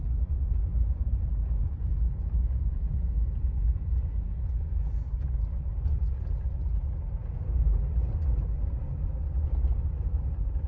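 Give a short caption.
Vehicle engine noise heard from inside cabs, in three cuts: a pickup truck's low engine and road rumble while driving.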